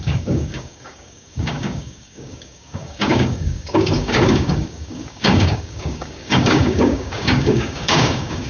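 Hand tin snips cutting and working the edge of a metal roofing sheet: irregular crunching clicks and metal scrapes, getting louder about three seconds in, with a sharp loud one near the end.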